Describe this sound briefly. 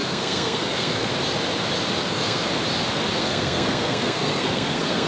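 Steady outdoor background hiss that stays even throughout, with no distinct events.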